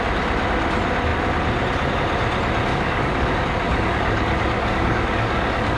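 Steady street traffic noise with the low rumble of an idling vehicle engine.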